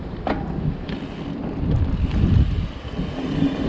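Mountain bike rolling along a dirt trail: wind rushing over the microphone and a steady tyre rumble, with a few sharp rattling knocks in the first second as the bike goes over bumps.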